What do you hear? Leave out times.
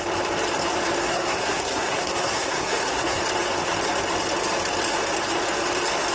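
Benchtop drill press motor running steadily while drilling holes through a plastic cassette tape shell.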